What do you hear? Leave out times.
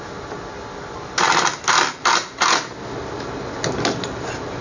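Irregular knocks and clatter of pine boards and tools being handled and set down on a workbench.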